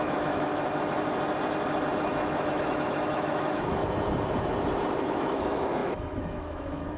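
Heavy vehicle engine running steadily, with a steady hum of a few tones. Almost six seconds in, the sound cuts abruptly to a quieter, different mechanical noise.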